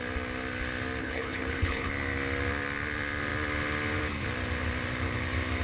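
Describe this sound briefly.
Honda XR 250 Tornado's single-cylinder four-stroke engine running hard as the dirt bike accelerates. The engine note climbs and dips briefly a few times. Heavy wind rumble on the microphone runs underneath.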